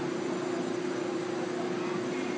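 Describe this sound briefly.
Taiwan Railways E1000 push-pull express train standing at the platform: a steady electrical hum with one constant tone over an even rushing noise.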